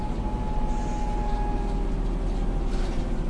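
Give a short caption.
City bus heard from inside the cabin, its diesel engine giving a steady low rumble with a faint steady whine over it as the bus moves along the street.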